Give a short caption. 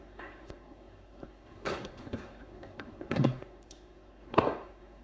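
Scattered light clicks and knocks: about a dozen irregular taps over a quiet room.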